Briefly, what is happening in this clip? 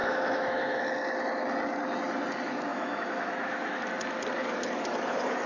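Gauge 1 model train running on the layout, a steady mechanical hum with several held tones.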